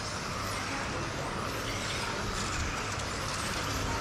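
Electric 1/10-scale modified touring cars with brushless motors whining in passing glides as they run laps, over a steady background hiss.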